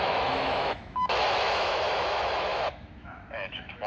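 Fire dispatch radio keying up: two bursts of radio static hiss with a short beep between them, then the dispatcher's voice begins near the end.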